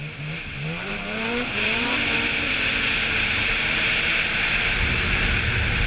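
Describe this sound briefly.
Polaris Switchback Pro-R snowmobile's two-stroke engine at low, uneven revs.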